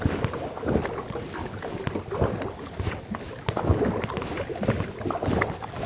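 Kayak paddling: the paddle blades dipping and pulling through the water in irregular splashes, with drips off the blades and water washing along the hull.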